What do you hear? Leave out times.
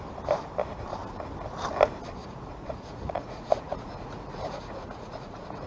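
Footsteps of a person walking over paving and grass: an uneven run of soft scuffs and scrapes.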